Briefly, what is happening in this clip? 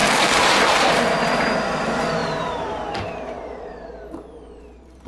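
Bissell upright bagless vacuum cleaner running over a mat strewn with coins and plastic pieces, its steady motor whine broken by loud clattering rattles as pieces are sucked up.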